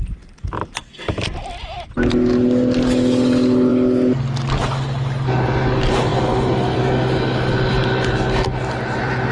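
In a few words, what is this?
trolling motor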